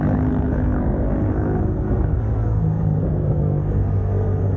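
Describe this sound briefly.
Motorcycle engine with an aftermarket exhaust, heard onboard while riding: the engine note climbs in pitch under acceleration and drops back several times, as with gear changes and easing off.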